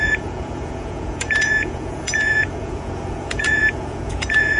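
Buttons on an Aurora Multimedia WACI-PAD6 keypad being pressed, five presses about a second apart, each a click followed by a short high beep from the keypad.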